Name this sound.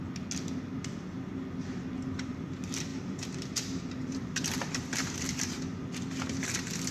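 aluminium foil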